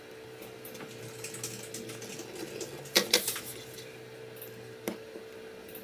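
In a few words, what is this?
phone frame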